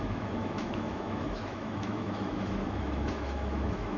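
A steady low rumble, with a few faint light clicks of a metal spoon against a plastic food container.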